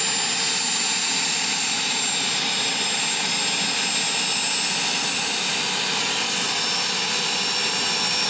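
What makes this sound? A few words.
helicopter turbine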